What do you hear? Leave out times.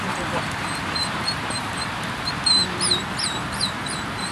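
A small bird chirping.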